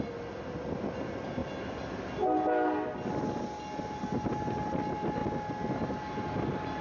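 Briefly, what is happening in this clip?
Amtrak Amfleet passenger cars passing at speed, a steady rumble and clatter of wheels on rail.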